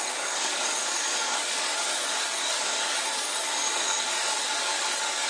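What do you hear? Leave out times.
JetCat P120 model jet turbine running steadily on a test stand at a constant speed: a loud, even rush of air with a high-pitched whine held on top.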